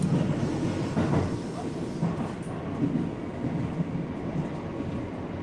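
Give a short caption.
Electric commuter train running along the track, heard from inside the leading car: a steady rumble of wheels on rail.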